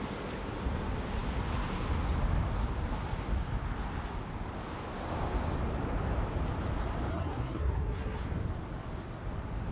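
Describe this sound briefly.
Airbus A350-1000 airliner's Rolls-Royce Trent XWB turbofan engines on final approach to landing.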